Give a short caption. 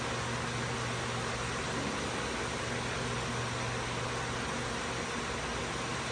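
Steady low machine hum with a haze of noise over it, even throughout, such as a fan or shop machinery running.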